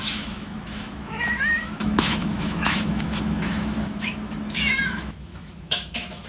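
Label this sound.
cat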